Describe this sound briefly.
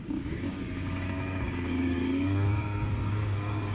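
Suzuki TS100 two-stroke single-cylinder engine under way on a dirt bike, its pitch rising and falling again and again as the throttle opens and closes.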